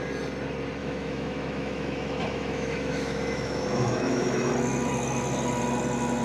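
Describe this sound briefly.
TYM T264 compact tractor's 24.8-horsepower engine running under load as it pulls a five-foot rotary tiller sunk deep into clay soil, the tines churning the dirt.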